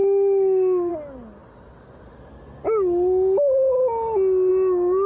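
Alaskan Malamute howling: one long, steady howl that slides down and trails off about one and a half seconds in, then after a short pause a second howl that jumps up in pitch for a moment, drops back and wavers near the end. The howling is set off by a passing emergency-vehicle siren.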